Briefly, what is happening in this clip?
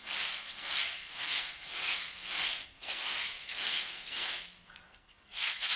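Boiled, dried wheat for bulgur hissing in a wooden-rimmed sieve as it is sifted clean.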